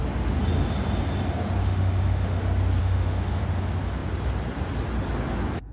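Street traffic noise: a steady low rumble of passing vehicles with a wide hiss over it, cutting off suddenly near the end.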